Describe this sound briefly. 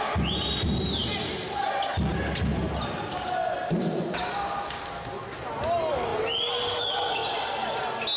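Basketball game sound in a sports hall.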